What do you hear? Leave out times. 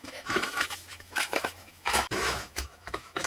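Hands handling a wooden drill stand and a flexible-shaft attachment: irregular clicks, light knocks and rustling.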